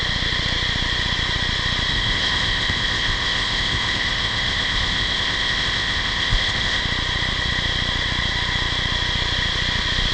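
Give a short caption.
River rapids rushing over rocks: a steady, even hiss with no breaks.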